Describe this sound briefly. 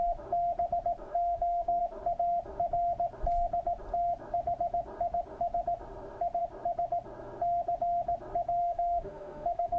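Morse code sidetone from an ICOM IC-7610 transmitting CW.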